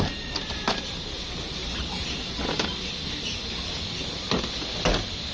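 Plastic door trim panel clips snapping into the door as the panel is pressed back on: a series of sharp, separate snaps, the loudest just after the start and about four and a half seconds in.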